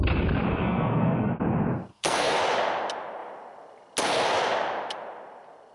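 AR-15 rifle with a Battlecomp muzzle brake/compensator firing three shots about two seconds apart, the last at the very end. Each is a sharp crack with a long fading tail and a faint click about a second after it. The shots come after a steady low rumble in the first two seconds.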